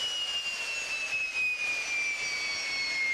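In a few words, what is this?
gas turbine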